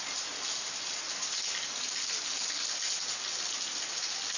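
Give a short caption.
Steady rain falling, a constant hiss with brief sharper drop hits here and there.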